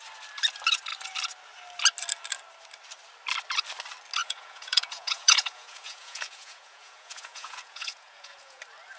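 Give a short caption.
Hands working metal parts under a truck: rustling, scraping and scattered small metallic clicks and clinks as a gasket and nuts are fitted onto studs by hand.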